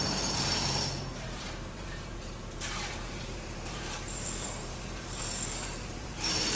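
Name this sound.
jackhammer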